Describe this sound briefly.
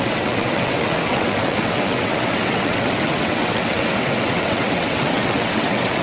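Kali River running high through whitewater rapids: a steady, loud rush of water with no break.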